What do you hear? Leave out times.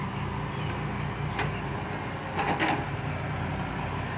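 Diesel engines of a Kobelco hydraulic excavator and a dump truck running steadily while the excavator digs and loads soil into the truck bed.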